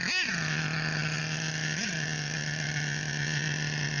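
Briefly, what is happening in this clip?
Nitro RC monster truck's Hobao Hyper 30 Turbo glow engine running steadily.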